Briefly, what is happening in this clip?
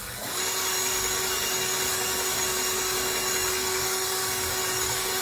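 Bosch cordless drill spinning a sanding disc against a small wooden block, its motor whining steadily.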